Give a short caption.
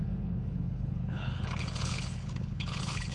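Tow truck engine idling steadily.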